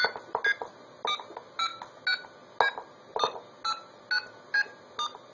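Arduino blue box playing DTMF touch-tones, one short dual-tone beep for each keypad press, about two a second at an uneven pace, through an old Western Electric 500 telephone earpiece used as a speaker.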